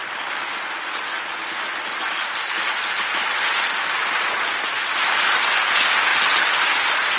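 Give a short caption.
Rain falling steadily, a dense even hiss of drops on the garden and a table set with china cups.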